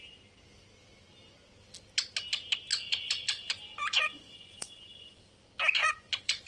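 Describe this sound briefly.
Cockatiel chirping.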